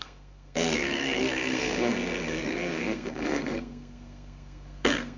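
A long rasping, wavering buzz lasting about two and a half seconds, then tailing off. A short sharp burst of noise comes near the end.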